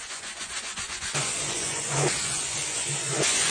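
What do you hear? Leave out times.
Gloved hand scrubbing foam into a fabric car seat.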